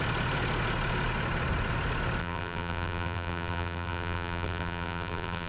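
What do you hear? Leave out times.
Diesel tractor engine idling steadily close by.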